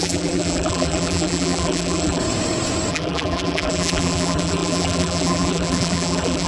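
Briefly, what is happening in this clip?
Metal lathe running: its motor and drive give a constant mechanical hum with a few held steady tones.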